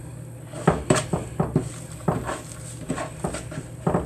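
A fork clinking and scraping against a mixing bowl while biscuit dough is stirred, as a string of irregular knocks that starts about a second in.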